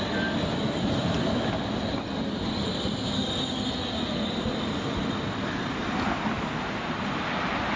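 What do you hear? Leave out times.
Tram running along street track through city traffic, drawing nearer.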